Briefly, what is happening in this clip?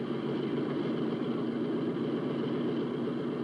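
B-17 Flying Fortress's Wright R-1820 Cyclone radial engine idling steadily at about 1,000 RPM, just after starting.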